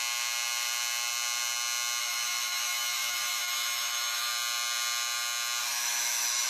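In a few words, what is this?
hair trimmer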